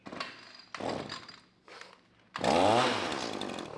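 Pole saw starting up suddenly about two and a half seconds in and cutting into a six-by-six treated timber post, loud and running on.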